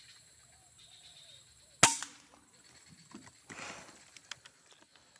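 A single rifle shot fired at a dove, a sharp crack about two seconds in. A second or so later come a short rustle and a few clicks.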